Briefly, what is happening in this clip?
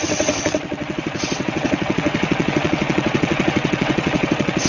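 Homemade table circular saw running steadily as it rips coconut-wood planks lengthwise, a hiss of blade through wood over a constant machine drone.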